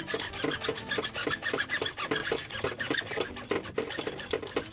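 A hacksaw cutting through 1½-inch PVC pipe in quick back-and-forth strokes, about three strokes a second.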